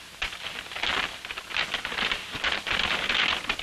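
Stiff paper rustling and crackling in irregular bursts as a large paper poster is pulled off and crumpled by hand.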